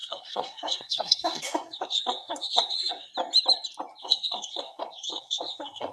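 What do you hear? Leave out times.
Newly hatched country chicks peeping nonstop, many short high peeps overlapping, with lower, denser calls underneath.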